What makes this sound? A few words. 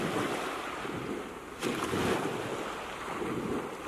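sea waves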